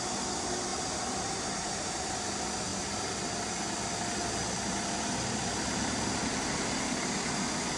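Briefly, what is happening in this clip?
Truck engines of new garbage compactor trucks running as the trucks pull past one after another.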